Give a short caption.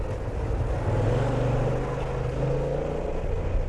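Motorcycle engine running at a steady riding speed, its pitch shifting slightly, with continuous road and wind noise.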